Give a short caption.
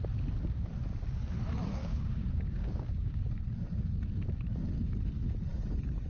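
Wind buffeting the bike-mounted camera's microphone as a mountain bike rolls along a gravel road, with a steady low rumble of tyres on the loose surface.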